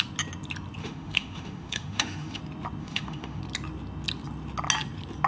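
Metal spoon clicking and scraping against an amber glass bowl while scooping porridge, a string of light, irregular clicks, mixed with the sounds of eating.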